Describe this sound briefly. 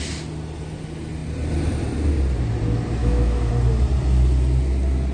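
NI Railways Class 4000 diesel multiple unit idling at the platform.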